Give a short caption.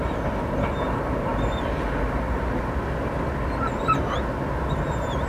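A dog whining off and on in thin, wavering high-pitched whines.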